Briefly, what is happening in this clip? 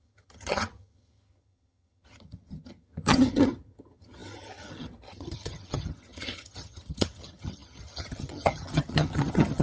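A new toaster's cardboard box and plastic wrapping being torn open and handled.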